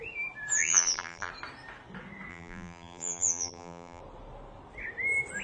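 Small songbirds singing: a phrase of whistled notes that rise and fall, followed by a quick run of short notes, then a few high thin notes about three seconds in, and another whistled phrase near the end.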